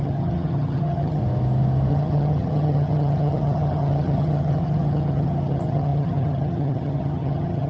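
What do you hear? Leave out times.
Caterpillar C9 ACERT diesel of a 2004 Neoplan AN459 articulated bus, with its ZF Ecomat automatic gearbox, heard from on board.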